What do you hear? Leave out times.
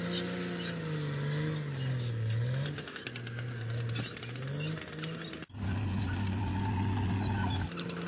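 CAT D6R XL bulldozer's diesel engine working under load. Its pitch repeatedly sags and climbs back as the blade digs in and lets off.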